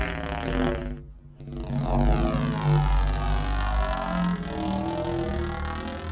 Dragging a stick along a corrugated plastic pool hose with the microphone in the opening/end.
pool-hose, corrugated